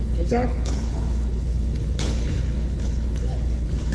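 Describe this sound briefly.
Sports hall ambience: a steady low rumble with distant voices of players and a few sharp smacks of badminton rackets hitting shuttlecocks on the courts.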